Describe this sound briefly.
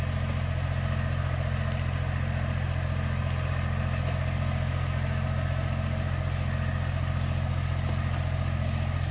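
Compact tractor engine running at a steady speed as it pulls a bed-forming plastic-film layer along at a slow walk, a constant low drone.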